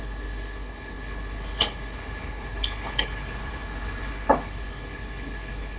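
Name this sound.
shot glass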